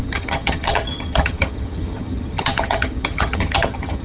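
Computer keyboard typing in two quick runs of keystrokes, with a pause of about a second between them.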